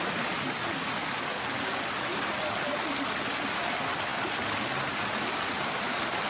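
Water pouring steadily from stone dragon-head spouts into a hot-spring pool: a constant, even splashing rush.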